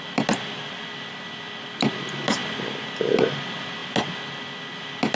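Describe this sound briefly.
Computer mouse clicking: about nine sharp clicks, some single and some as quick double-clicks, over a faint steady background hiss.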